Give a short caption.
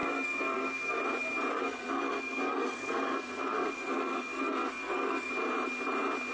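NOAA 15 weather satellite's APT image signal from the Yaesu FT-847's speaker: a steady high tone over hiss.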